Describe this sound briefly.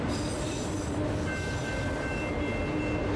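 Empty autorack freight cars rolling past on steel rails with a steady, loud running noise.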